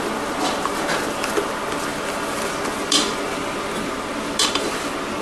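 Three sharp clinks of utensils knocking against a stainless steel mixing bowl while sabayon is poured and scraped into it. The first, about three seconds in, is the loudest and rings briefly.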